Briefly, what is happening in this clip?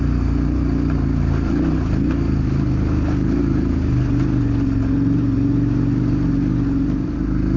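Adventure motorcycle engine running steadily as the bike is ridden along, with a deep, even drone.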